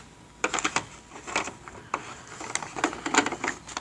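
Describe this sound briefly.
Handling sounds at a Brother SE400 embroidery machine.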